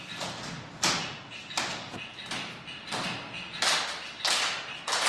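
Sharp percussive beats in a steady rhythm, about one every 0.7 s, each ringing briefly in a bare hall.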